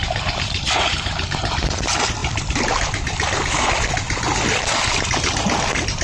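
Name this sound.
water splash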